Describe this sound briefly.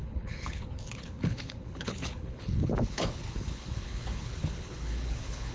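A back service door being opened and walked through.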